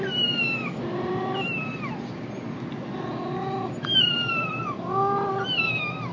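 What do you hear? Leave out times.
A cat meowing over and over.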